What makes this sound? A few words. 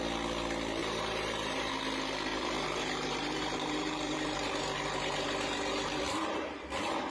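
car exhaust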